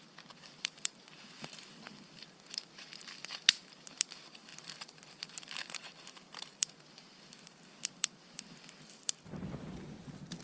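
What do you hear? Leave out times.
Small campfire of twigs and branches crackling with irregular sharp snaps, just fed with fresh wood after burning low.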